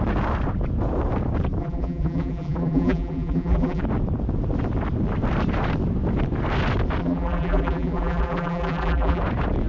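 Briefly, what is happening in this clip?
Strong wind buffeting the microphone of a camera on a moving e-bike: a loud, steady, rumbling wind roar.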